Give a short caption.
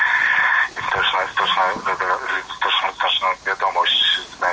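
Speech only: a man's voice talking over a telephone line, thin and cut off in the highs.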